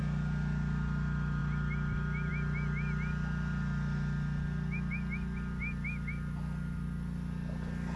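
String trimmer's small gas engine idling steadily. A bird sings three short runs of quick rising chirps over it.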